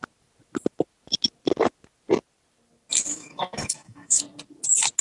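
A scatter of short, irregular clicks and crackles close to the microphone, about a dozen over four seconds.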